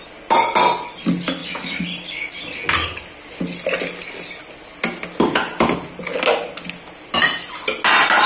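A stainless-steel spoon scraping and clinking against a steel mixer-grinder jar and the rim of a pressure cooker while thick ground paste is scooped out and knocked into the pot. The clinks and scrapes come in an uneven run, loudest near the end.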